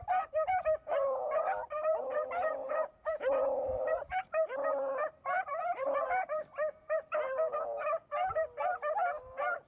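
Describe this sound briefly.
A pack of beagles baying in rapid short calls as they work a rabbit's scent trail, the cry that hounds give when they are on the line.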